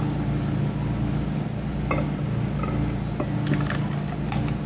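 Frothy strawberry milkshake pouring from a blender jar into a glass: a faint, soft pour with a few light clicks, over a steady low hum.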